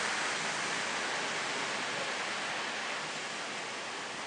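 O-scale model coal train's wheels rolling on the three-rail track, a steady rushing rumble that slowly fades as the train moves away.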